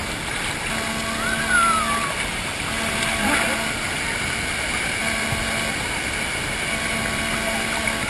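Lazy-river water flowing and lapping around floating inner tubes, a faint steady wash. Faint tones come and go throughout, and a brief rising-then-falling tone sounds about one and a half seconds in.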